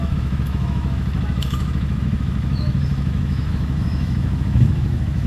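Motorcycle on the move at a steady pace: a constant low rumble of engine and road noise with no changes in speed.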